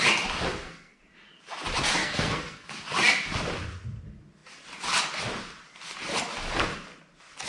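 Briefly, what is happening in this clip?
Cloth of a karate gi swishing and rustling with each move of a sai kata, along with bare feet shifting on the mats.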